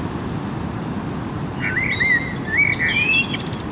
Unnamed Road, Kronshagen, Deutschland - Blackbirds and wind at dusk
Evening around sunset on a windy day, footway along a railroad embarkment beside dwellings, blackbirds singing and calling, constant wind in the populus and other trees as well as omnipresent distant traffic noise. Tascam DR-100 MK III built-in uni-directional stereo mics with furry wind screen. 120 Hz low-cut filter, trimmed and normalized.
Kronshagen, Germany